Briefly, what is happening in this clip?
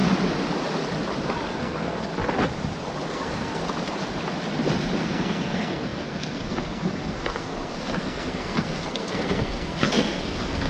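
Surf washing against jetty rocks, mixed with wind on the microphone.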